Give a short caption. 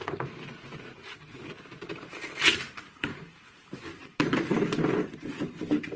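A homemade strap wrench, a rubber timing belt in a square steel tube, being worked on plastic pipe. The belt and plastic rub and scrape, and metal knocks and clicks as parts are handled on a wooden bench, with a few pauses.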